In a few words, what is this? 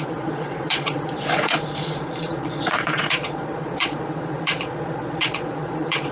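glue gun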